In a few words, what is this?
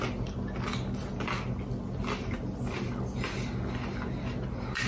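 eating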